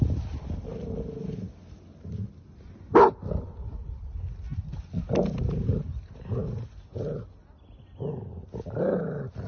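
Dogs growling in rough play-fighting: a rumble at first, then a run of short growls, about one or two a second, through the second half. A single sharp click a little after two and a half seconds in is the loudest sound.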